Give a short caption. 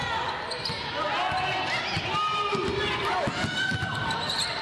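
Live basketball play on a hardwood court: the ball bouncing, short high squeaks from sneakers, and players and spectators calling out, all echoing in a large gym.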